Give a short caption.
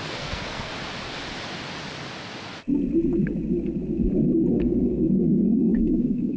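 Steady hiss of open sea water at the surface.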